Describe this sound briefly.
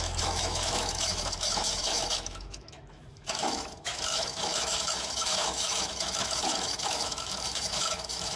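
Manual chain hoists being hand-pulled to lift a log: a dense, steady rattle of steel chain links running through the hoist blocks and clinking against the steel gantry.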